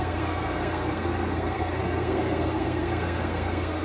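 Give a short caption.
Steady low mechanical hum at an even level.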